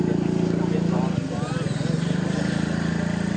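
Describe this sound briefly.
A motor engine runs steadily.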